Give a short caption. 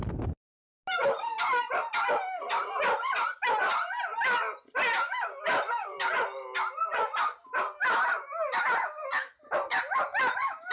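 Dog howling, yipping and barking in quick, pitch-bending calls with sharp starts for most of the stretch.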